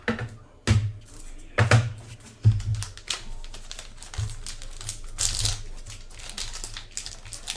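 A few sharp knocks as the cards are handled on the table, then the steady crinkling of a foil trading-card pack wrapper being torn open, brightest about five and a half seconds in.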